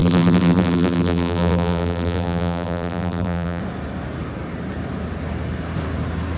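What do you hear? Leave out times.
Road traffic with a diesel semi truck's engine running as the tractor-trailer drives along the road.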